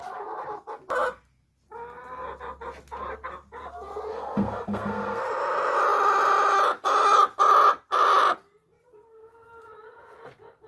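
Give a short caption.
A flock of chickens clucking and calling as they crowd a feeding trough.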